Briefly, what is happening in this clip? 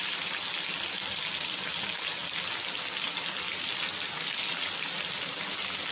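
Whole prawns coated in masala and corn flour deep-frying in hot oil: a steady sizzle with dense fine crackling.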